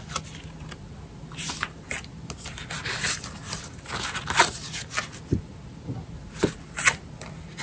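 Paper die-cut shapes and thin translucent sheets being handled and shuffled: faint rustling and sliding of paper, with a few short, sharper crinkles.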